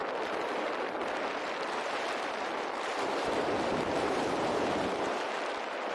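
Loud, steady rush of airflow over the jumper's camera microphone while flying under an open parachute canopy on final approach, swelling slightly about three and a half seconds in.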